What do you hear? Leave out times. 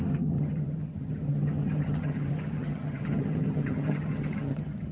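Heavy downpour with rolling thunder.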